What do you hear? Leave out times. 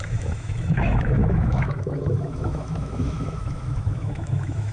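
Scuba diver's breathing heard through an underwater camera housing.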